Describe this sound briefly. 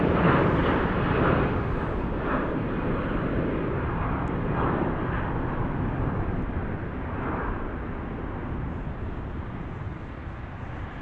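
Airbus A380-841 taking off, its four Rolls-Royce Trent 970 engines at takeoff thrust: a broad jet roar with a whining tone that slowly drops in pitch.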